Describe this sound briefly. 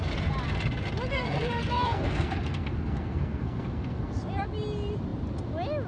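Automatic car wash heard from inside the car: a steady rush of water spray and cloth brushes rubbing over the windows and body.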